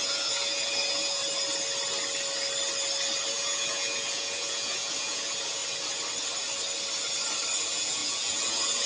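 Axminster Trade AT406SS scroll saw running steadily, its blade cutting a pattern through a thin wooden panel, with the high-pitched whine of a small craft extractor connected to the saw.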